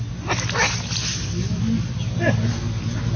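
Outdoor ambience around a macaque walking on dry leaf litter: a few crackly rustles about half a second in, short animal calls later on, and what sounds like a murmur of voices. A steady high whine and a low hum run underneath.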